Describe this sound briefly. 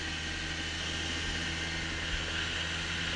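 A vehicle engine running steadily with a constant rushing noise.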